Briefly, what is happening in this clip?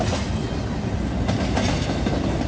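Double-stack intermodal freight train's well cars rolling past close by: a steady rumble of steel wheels on rail, with sharp clacks repeating irregularly as the wheel trucks go by.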